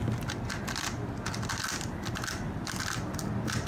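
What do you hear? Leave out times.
A 3x3 speedcube being turned rapidly during a timed solve: an irregular run of sharp plastic clicks and clacks, many coming in quick bunches.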